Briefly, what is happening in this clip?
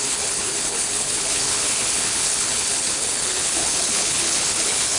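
Lego Technic gear mechanism running steadily as it turns and tilts a platform of model cars: an even, hissy whir with a faint steady hum.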